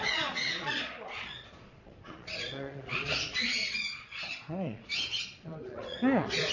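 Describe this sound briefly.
Green-winged macaw giving harsh, loud squawks in several bouts.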